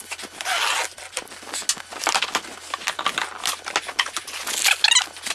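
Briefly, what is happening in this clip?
A large cardboard shipping box being handled and opened: cardboard rustling and scraping with scattered knocks.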